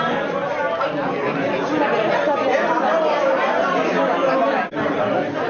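Background chatter of many people talking at once in a large room, with no single voice standing out. A momentary gap in the sound near the end.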